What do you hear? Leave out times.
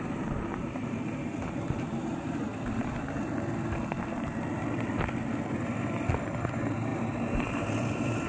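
1/10-scale RC crawler trucks driving over gravel: steady whine from the electric drive motors and gearboxes, with the tyres crunching and clicking on loose stones.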